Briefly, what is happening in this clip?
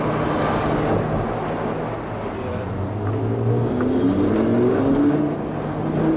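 Sports-car engines heard from inside a car's cabin in slow town traffic: a steady low engine note.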